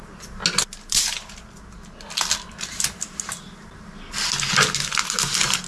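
Small sharp clicks and taps of repair tools and small parts being handled while a 2015 MacBook Pro is taken apart. One sharp click comes about half a second in, and a quick run of clicks follows near the end.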